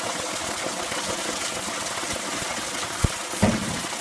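Tomato sauce sizzling in a hot frying pan of olive oil and garlic, a steady crackling hiss. Two short sharp knocks come near the end.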